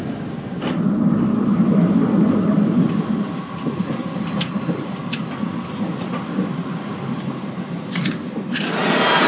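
Road and drive noise heard inside the cabin of a moving Toyota Prius: a steady low rumble that swells about one and a half seconds in, with a few light clicks. Near the end it gives way to a brighter, louder outdoor noise.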